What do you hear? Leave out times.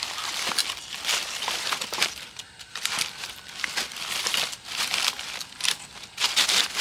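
Dry bamboo leaves crackling and rustling underfoot and under hand as split sticks of firewood are picked up and stacked, with light clicks of wood on wood. It comes in bursts with short pauses.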